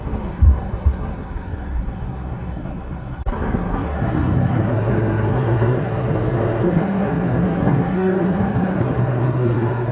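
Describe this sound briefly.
Deutz diesel engine of a Genie telehandler running at a steady idle.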